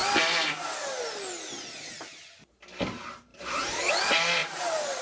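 DeWalt DW272 corded drywall screw gun driving screws through ceiling drywall into metal hat channel. Its motor whine rises quickly and then falls away slowly, twice, about four seconds apart.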